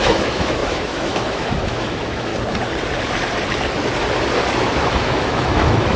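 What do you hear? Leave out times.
Sea waves washing against a concrete tetrapod breakwater.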